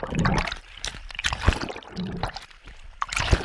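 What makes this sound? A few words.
swimming splashes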